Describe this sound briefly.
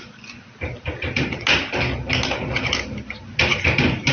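A person eating chicken by hand close to the microphone.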